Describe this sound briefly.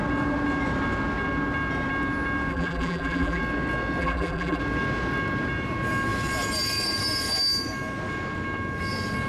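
A train rolling through a railroad grade crossing while the crossing signal's bell rings steadily.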